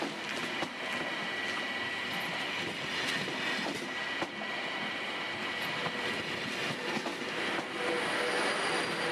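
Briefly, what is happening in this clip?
TGV Duplex double-deck high-speed train rolling past on the platform track: a steady rolling rumble with a thin high tone running through it and irregular clicks of wheels over rail joints.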